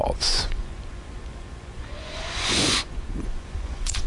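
A man's voice ends a word, then quiet room tone with one short hiss about three seconds in.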